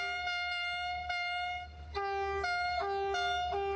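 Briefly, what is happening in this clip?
Diesel locomotive horns blown in a long rhythmic series of short blasts, switching between two or three notes like a tune.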